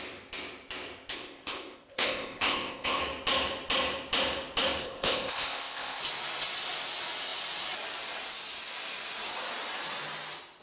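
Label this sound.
hammer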